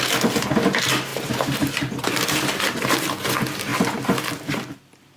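Quilted padded divider being pushed into a camera bag and pressed onto its Velcro: continuous scratchy rustling of fabric and hook-and-loop crackle, which stops shortly before the end.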